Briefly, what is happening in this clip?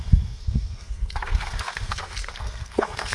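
Water splashing and sloshing as a foul-hooked largemouth bass thrashes at the surface during the fight, with the wading angler's legs stirring the shallow water.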